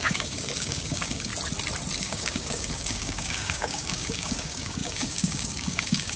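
Water pouring steadily from a splash-pad spout and splattering onto the wet ground, with small splashes as a child's hand breaks the stream.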